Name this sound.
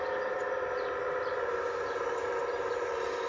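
hydraulic pump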